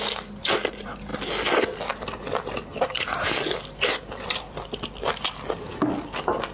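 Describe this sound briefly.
Close-miked eating of spicy braised beef bone marrow.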